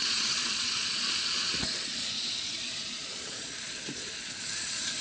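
Chicken masala sizzling steadily in a metal cooking pot as it is stirred with a long spoon, with two faint knocks about one and a half and three and a half seconds in.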